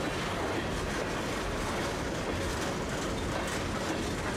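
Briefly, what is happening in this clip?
A Norfolk Southern freight train's tank cars and covered hopper cars rolling past close by: a steady loud rumble of steel wheels on rail, with repeated clicks as the wheels cross rail joints.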